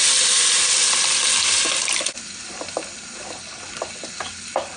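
Hot onion-tomato masala sizzling in an aluminium pot. The sizzle cuts off suddenly about two seconds in as wet, ground boiled spinach is poured over it. Then come a few light clicks and one sharp knock of utensil or pot near the end.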